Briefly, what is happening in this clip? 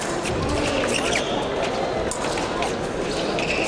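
Fencers' feet tapping and stamping on a metal piste, heard as many sharp clicks, over the steady chatter of a crowded sports hall.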